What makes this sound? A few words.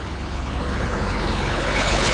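pickup truck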